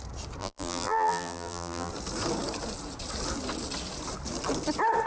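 Water hissing from a garden hose spray, with a dog barking once about a second in and twice in quick succession near the end.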